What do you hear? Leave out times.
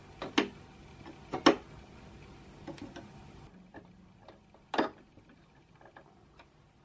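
Clicking of a Singer sewing machine's stitch dials being turned by hand: a few sharp clicks.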